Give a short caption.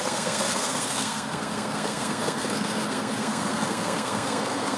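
Electric RC rock crawler's motor and geartrain whining steadily as it crawls slowly over rocks.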